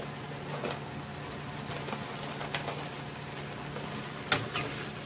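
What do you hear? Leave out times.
Food sizzling quietly in a wok.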